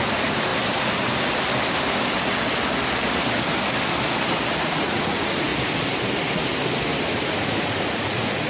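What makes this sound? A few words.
stream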